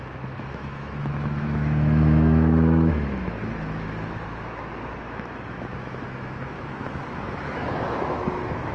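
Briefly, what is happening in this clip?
Heavy rain hissing steadily.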